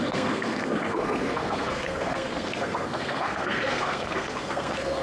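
Paddles dipping and pulling through floodwater beside an inflatable raft, with splashing and dripping, and one sharp knock just after the start.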